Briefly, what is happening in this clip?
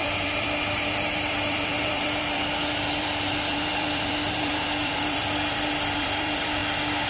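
CNC router spindle running steadily while its bit carves relief into a wooden panel: a constant hum over an even hiss.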